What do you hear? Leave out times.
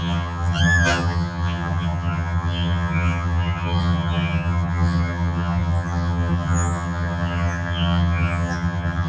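Three-week-old kitten mewing.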